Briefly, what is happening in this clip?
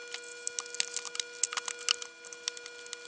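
Plastic case halves of a ToolTop ET829 handheld scopemeter being pried apart and handled: a run of sharp plastic clicks and small knocks, over a constant faint hum.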